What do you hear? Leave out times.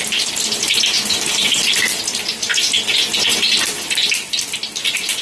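Tap water running and splashing into a kitchen sink, an uneven hiss with many small spatters that eases off a little now and then.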